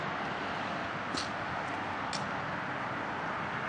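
Steady outdoor background noise, with two faint brief clicks near the middle.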